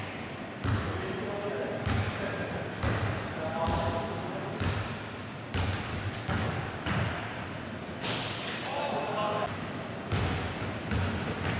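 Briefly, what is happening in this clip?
Basketball bouncing on a wooden gym floor, repeated sharp thuds during dribbling and play, echoing in a large hall, with short high squeaks of sneakers on the court.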